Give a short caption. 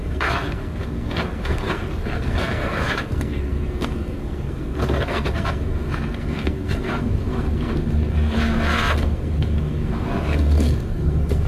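Trowel scraping and spreading roofing cement over a roof underlayment patch, in irregular strokes of varying length.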